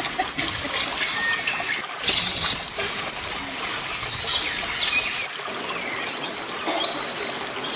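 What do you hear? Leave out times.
High-pitched animal calls.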